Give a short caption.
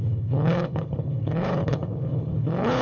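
2013 Mustang GT's 5.0 Coyote V8 idling through Pypes long-tube headers, a high-flow catted X-pipe, resonator delete and Magnaflow Street Series axle-back, revved in a series of about nine sharp throttle blips, each rising quickly and dropping back to idle.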